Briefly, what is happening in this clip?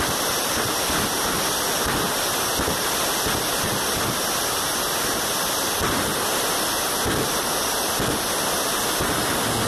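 Jet engine mounted on a fire truck running.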